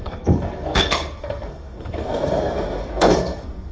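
A pull-down projection screen being drawn down by its pull rod: sharp clacks about half a second and a second in, a rattling, scraping stretch as it unrolls, and a loud clack a little after three seconds.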